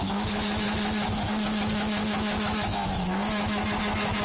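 Peugeot 206's four-cylinder engine revved hard and held at high revs, loud at the tailpipe, with a brief dip and recovery about three seconds in.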